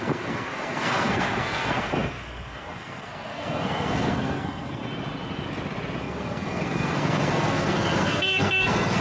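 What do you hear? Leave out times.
Road and engine noise from a motorcycle riding in slow traffic.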